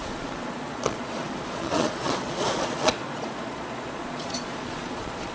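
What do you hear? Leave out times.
Chef's knife slicing down through a raw peeled potato in a series of short crisp cuts, each ending in a sharp tap as the blade stops against the chopsticks laid on the cutting board.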